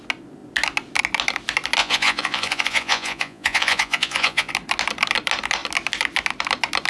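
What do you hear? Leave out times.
Womier M68 HE 65% mechanical keyboard with Outemu magnetic switches, PBT keycaps and a plastic case, typed on continuously.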